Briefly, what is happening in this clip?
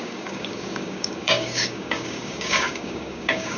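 Soup being stirred in a large aluminium pot, first with a wooden spoon and later with a metal ladle, the utensil knocking sharply against the pot now and then. A steady low hiss runs underneath.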